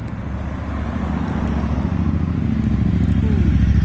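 Road traffic passing close: car engines with a motorcycle among them, a low engine hum that grows louder toward the end as the vehicles near.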